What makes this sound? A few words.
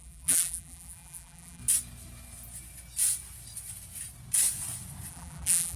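shovel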